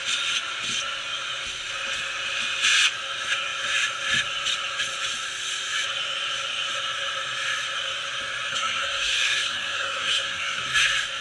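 Vacuum hose running with a steady hiss as its nozzle sucks machining chips off a CNC mill's vise and table, with chips clicking and rattling up the hose now and then, loudest about two and a half seconds in and near the end.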